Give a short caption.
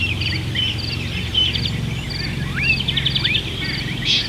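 Several wild birds calling together in African bush.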